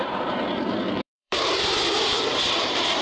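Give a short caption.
Jet noise from an F-22 Raptor's twin Pratt & Whitney F119 turbofans as it flies past overhead.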